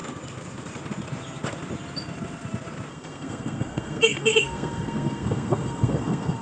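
Motorcycle riding along a rough, wet dirt track, with steady engine and tyre rumble. Halfway through comes a quick burst of short beeps from the motorcycle's horn.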